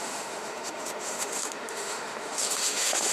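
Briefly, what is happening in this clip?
Paper pages of a model kit's instruction booklet being handled and turned.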